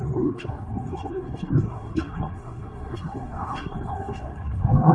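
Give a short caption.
Road and engine rumble inside a car's cabin at highway speed.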